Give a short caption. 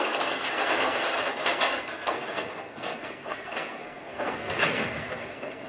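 Pickup truck driving over rough ground, rattling and clanking.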